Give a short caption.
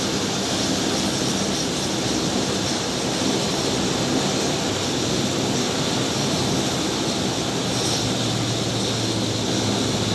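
Engines of a De Havilland Canada Dash 8-400 turboprop running with propellers turning: a loud, steady drone and rush of engine noise with a low hum underneath.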